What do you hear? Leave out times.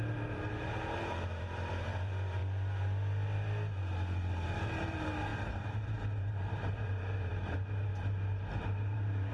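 Street stock race car's engine at racing speed, heard from inside the cockpit.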